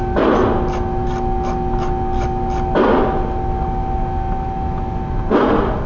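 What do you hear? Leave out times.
Socket ratchet clicking in quick runs while it turns a bolt on the wiper linkage mount.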